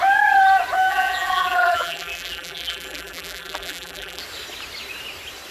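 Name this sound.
rooster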